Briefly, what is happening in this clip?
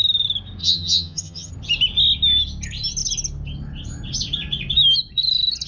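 Orange-headed thrush (anis merah) singing: a continuous run of quick, varied whistled phrases and chatters, many sliding up or down in pitch.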